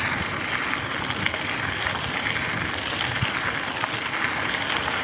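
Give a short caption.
Mountain bike rolling along a dirt trail: a steady rush of tyres over the ground and dry fallen leaves, with scattered clicks and rattles of the bike over bumps.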